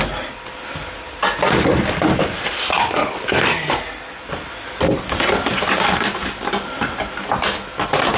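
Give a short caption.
A cardboard graphics-card retail box is opened and handled.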